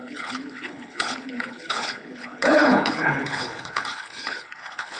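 Metal spoon stirring milk in a stainless steel bowl, scraping and clinking against the sides, with one louder stroke a little past halfway. Lemon juice is being stirred in to curdle the milk into chhena.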